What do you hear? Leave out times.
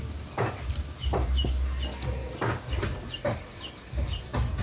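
Chopsticks clicking against porcelain rice bowls, several sharp separate taps while people eat. Short, high chirps from birds, typical of chickens, sound between the taps.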